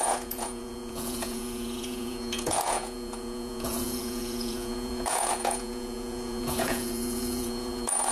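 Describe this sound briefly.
Henderson powered case trimmer's electric motor running with a steady hum while rifle brass is trimmed case after case.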